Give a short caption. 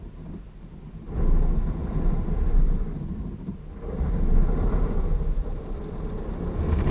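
Automatic car wash heard from inside the car.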